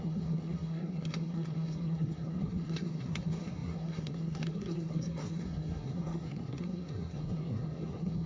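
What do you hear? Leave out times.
Jet engines of an IndiGo Airbus A320-family airliner heard from inside the cabin at low ground thrust before takeoff: a steady low rumble with a faint whine over it.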